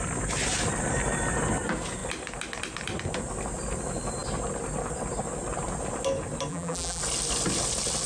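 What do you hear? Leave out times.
Water bubbling in a pot of spaghetti.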